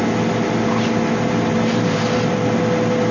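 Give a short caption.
A machine running with a steady, even hum of several constant pitches, switched on just before and holding level throughout, with a few faint clicks and taps over it.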